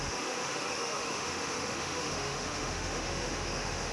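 Heavy diesel engine of construction machinery running steadily, its low rumble growing stronger a little past halfway.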